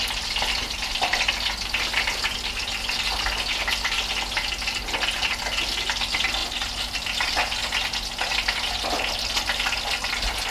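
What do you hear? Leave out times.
Brook trout pieces frying in a pan: a steady sizzle of hot oil, with a few faint taps now and then.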